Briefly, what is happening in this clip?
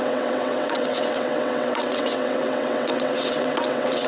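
Sheets of printed paper being handled and flipped through, making short, sharp crackles and snaps at irregular intervals over a steady low hum in the room.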